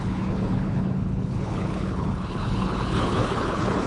Soundscapes > Nature
Waves on a Beach (distant talking)
the waves of water lapping at a small Thames beach in London
beach, lapping, london, ocean, sea, seaside, shore, wave, waves